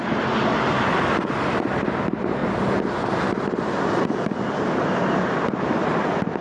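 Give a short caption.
Fireworks display: aerial shells bursting in a rapid, continuous string of sharp bangs over dense crackling, without pause.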